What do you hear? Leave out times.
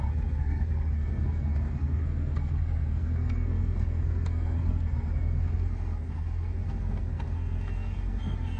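Toyota Hilux pickup driving on a rough road, heard from inside the cab: a steady low engine drone with road noise.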